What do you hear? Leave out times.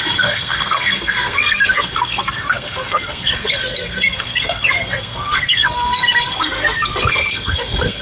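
A flock of free-range chickens clucking and calling, many short calls overlapping continuously.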